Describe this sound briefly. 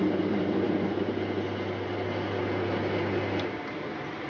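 Natrawee rice seed sorting machine running.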